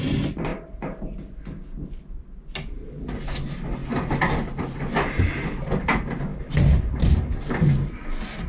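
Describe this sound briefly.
Scattered knocks, scrapes and bumps of a drywall panel being handled and fitted into a wall opening.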